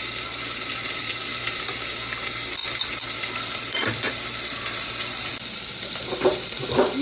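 Steady hissing bubble of a pot of spaghetti boiling on the stove. There are three short clicks about two and a half seconds in and a louder knock about a second later.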